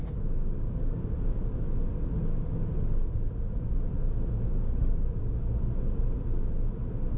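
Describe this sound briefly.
Steady road and engine rumble of a moving car heard from inside, with tyre and wind hiss.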